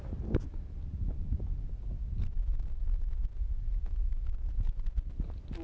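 Wind buffeting a body-worn camera's microphone, a steady low rumble, with scattered knocks and clicks from footsteps and jostling kit.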